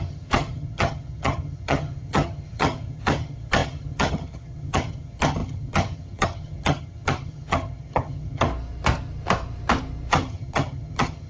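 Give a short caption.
Instep kicks (haisoku geri) landing on a hard wrapped target in a conditioning drill.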